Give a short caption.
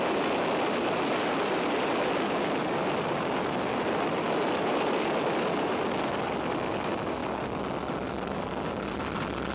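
A biplane's engine running steadily in flight, mixed with heavy wind rush in the open cockpit.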